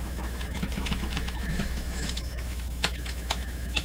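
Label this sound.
keyboard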